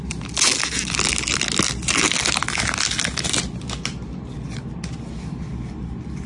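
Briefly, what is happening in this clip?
Foil wrapper of a Pokémon card booster pack crinkling and tearing.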